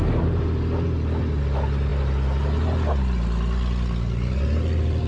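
Engine of a lifted Jeep Grand Cherokee with a locked rear differential running close by as it turns through a lot, its pitch dipping and rising a few times with the throttle. A few short clicks come about one and a half and two and a half seconds in.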